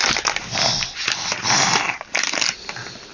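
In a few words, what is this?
crinkly paper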